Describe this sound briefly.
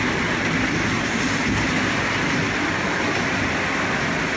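Kids' amusement train ride running on its steel track: a steady rumble and hiss from the wheels and drive.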